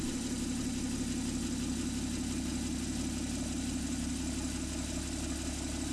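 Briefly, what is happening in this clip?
Porsche Cayman engine idling steadily, heard from beneath the car at its Soul Performance exhaust. The exhaust's vacuum-actuated valves stay shut and do not respond.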